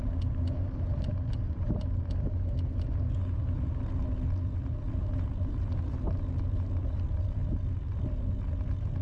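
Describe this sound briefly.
Steady low rumble and hum of a vehicle on the move, with frequent small clicks and rattles throughout.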